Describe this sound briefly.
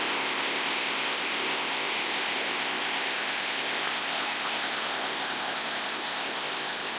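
Small woodland waterfall: water falling in several strands over rock ledges into a shallow pool and running on over stones. It makes a steady, unbroken rush.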